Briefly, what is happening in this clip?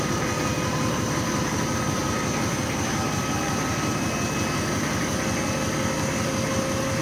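Dump truck's hydraulic hoist pump whining with a steady tone as it raises the dump bed, over the truck's idling engine.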